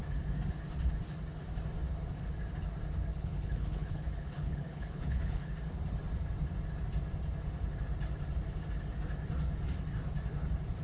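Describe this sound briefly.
GE ES40DC diesel locomotive's GEVO-12 V12 engine idling steadily, a low, even idle.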